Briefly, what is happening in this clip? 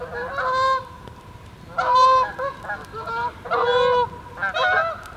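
Geese honking.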